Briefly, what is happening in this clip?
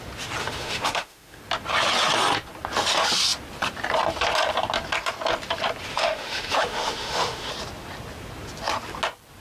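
Paper being cut on a sliding-blade paper trimmer and handled: repeated short scraping strokes of the cutter along the rail, with paper rustling between them.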